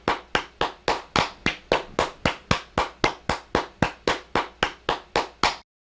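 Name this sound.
clapping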